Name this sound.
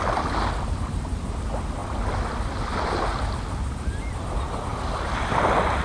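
waves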